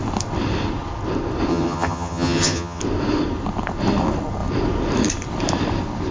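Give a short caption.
Guillotine-type pet nail clipper snipping a cat's claws.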